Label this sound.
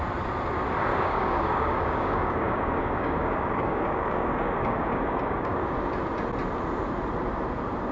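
jet engine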